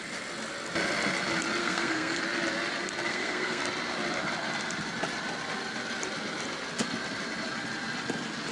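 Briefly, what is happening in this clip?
OO gauge model trains running round a layout.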